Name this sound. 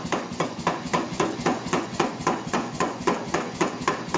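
power hammer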